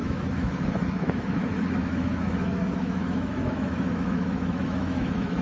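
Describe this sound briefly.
Passenger boat's engines running with a steady low drone, with wind buffeting the microphone.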